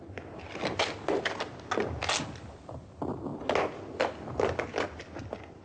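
Footsteps and shuffling movement over a rubble-strewn floor: irregular crunches and sharp knocks, a dozen or so scattered through, with no steady rhythm.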